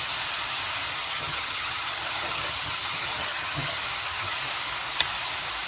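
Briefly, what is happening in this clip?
Shredded cabbage sizzling as it stir-fries in a metal pan, turned with a metal spatula; the sizzle slowly fades. A few sharp taps of the spatula on the pan stand out.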